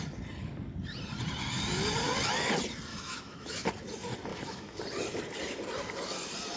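Radio-controlled monster truck's motor whining and rising in pitch as it speeds up, over the scrabble of its tyres on dirt. A sharp knock about three and a half seconds in as the truck hits the ramp, and another rising whine near the end.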